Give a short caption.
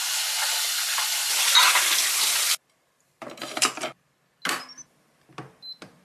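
Kitchen prep sounds in separate short takes.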